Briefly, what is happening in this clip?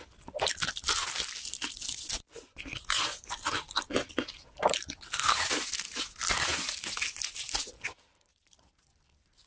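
Close-miked crunching and chewing of crispy deep-fried battered shrimp and fish, the batter crackling in dense runs with each bite and chew.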